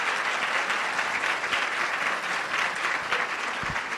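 Large audience clapping steadily, beginning to thin out near the end.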